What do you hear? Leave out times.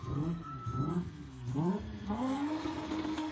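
BMW E30's engine revved in a series of quick blips.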